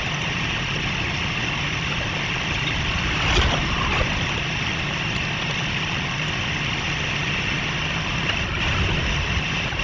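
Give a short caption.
Steady outdoor street background noise: a low traffic rumble under a windy hiss.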